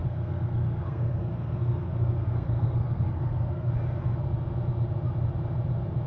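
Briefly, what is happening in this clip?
Steady low rumble outdoors, with a few faint bird chirps over it.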